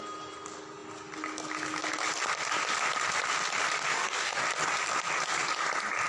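Last held violin notes die away as audience applause starts about one and a half seconds in, grows quickly and carries on steadily.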